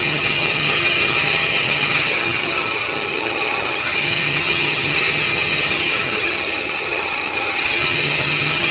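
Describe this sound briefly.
Small electric centrifugal blower of a prototype low-cost ventilator running, pushing air through a hose into a rubber glove used as a test lung.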